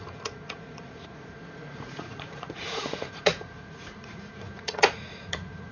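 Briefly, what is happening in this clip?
Scattered small metal clicks and taps from a screwdriver and fingers working the screws of a hand-crank sewing machine's rotary hook (shuttle) as it is fitted and tightened.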